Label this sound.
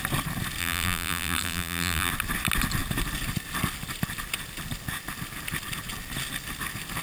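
bicycle tyres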